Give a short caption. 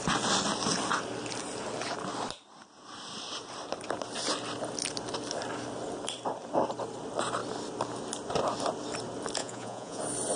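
Capuchin monkey handling and biting a fluffy toy right at the microphone: close rustling and crackling, broken by many sharp clicks and a few louder knocks.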